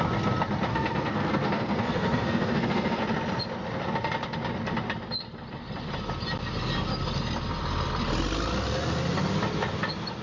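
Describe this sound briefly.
Caterpillar D6R LGP crawler dozer running and travelling on its steel tracks: a steady diesel engine with clanking, squeaking track noise.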